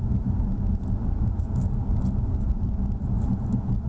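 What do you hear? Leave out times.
Steady low rumble of a car heard from inside its cabin.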